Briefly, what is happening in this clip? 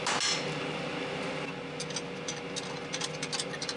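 Metal clanks and clinks of tools and engine parts being handled.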